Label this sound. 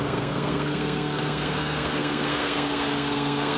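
motorboat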